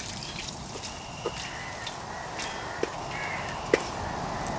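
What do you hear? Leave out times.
A wooden spatula stirring thick beef curry in a wide metal pot, the curry bubbling and sloshing.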